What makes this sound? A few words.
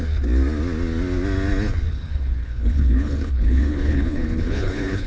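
motorcycle engine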